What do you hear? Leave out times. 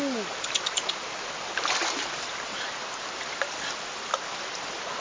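Shallow rocky stream running steadily.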